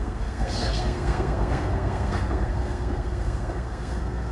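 Loud, steady low rumble of a ship's engine with a constant hum running through it, as heard on board a small car ferry.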